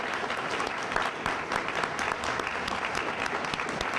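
A small group of people applauding, with many overlapping hand claps keeping a steady level.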